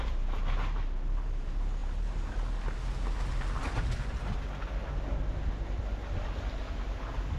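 Car driving slowly over a rough dirt and gravel lane: a steady low rumble of engine and tyres, with wind buffeting the microphone.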